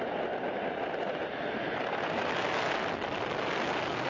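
Loud, steady rush of engine and propeller wind through the open door of a small high-wing jump plane in flight, turning hissier about halfway through as the wind hits the microphone harder at the doorway.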